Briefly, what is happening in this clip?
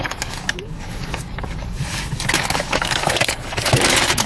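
Paper takeout bag and clear plastic-lidded açaí bowl rustling and crinkling on and off as they are handled.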